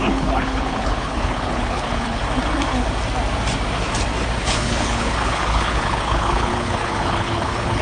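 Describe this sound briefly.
Semi-truck's diesel engine running as the tractor-trailer rolls slowly past.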